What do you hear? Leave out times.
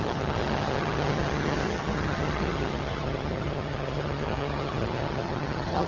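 Busy city street traffic.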